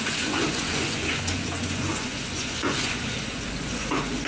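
Potato and carrot strips sizzling in oil in a wok as a spatula stirs them, with a few sharp knocks and scrapes of the spatula on the pan in the second half.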